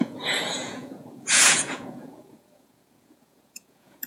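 A single breath out, close to the microphone, about one and a half seconds in. A few faint clicks follow near the end, otherwise near silence.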